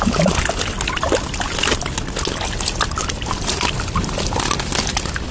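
Freshly caught mullet flapping on a wet nylon net as hands pick them out, giving a run of irregular small wet slaps and clicks with rustling of the net mesh.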